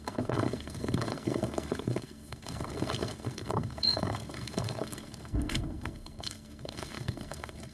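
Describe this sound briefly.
Fingers crushing and crumbling blocks of soft gym chalk: a run of dry crunches and crackles that come in clusters.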